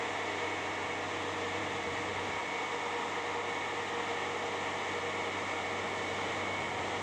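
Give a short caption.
A heavy tracked vehicle's engine running steadily, a constant drone with a high whine over it.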